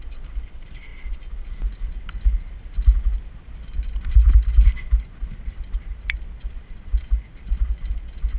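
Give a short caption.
Mountain bike rattling and jingling as it is pulled by two dogs over a rutted dirt trail, with a heavy low rumble from bumps and wind on the microphone.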